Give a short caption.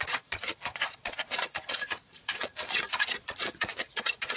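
A hand tool scraping and chipping at dirt and rubble at the foot of a brick wall's concrete foundation.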